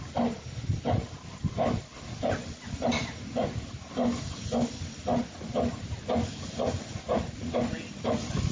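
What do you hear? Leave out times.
Narrow-gauge steam locomotive No 7 'Tom Rolt' of the Talyllyn Railway working a train, its exhaust beats chuffing in an even rhythm with a steady steam hiss.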